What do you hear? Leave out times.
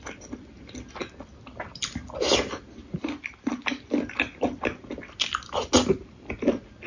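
A person chewing and biting mouthfuls of chicken curry and rice, an irregular run of short mouth clicks.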